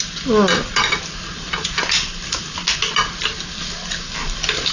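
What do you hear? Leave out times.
Sliced meat sizzling on a tabletop grill pan, with chopsticks clicking against the pan as the pieces are turned.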